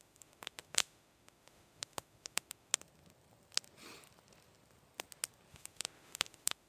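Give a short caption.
Small wood campfire crackling.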